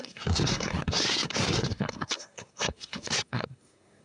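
Scraping and rubbing handling noise as the phone is picked up and moved, with irregular scratches and knocks; it stops about three and a half seconds in.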